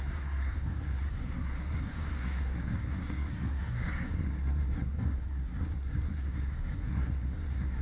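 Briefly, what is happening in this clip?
Steady wind rush over the microphone from a Honda CB500X cruising at road speed, with its parallel-twin engine running underneath.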